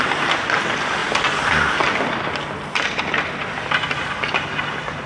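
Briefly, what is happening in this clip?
Ice hockey practice on a rink: a steady hiss of skate blades scraping and carving the ice, with many sharp clacks of sticks and pucks.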